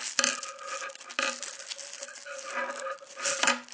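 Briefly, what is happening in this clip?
Clear plastic packaging sleeve crinkling and tearing as a throwing knife is unwrapped by hand, with a few louder crackles.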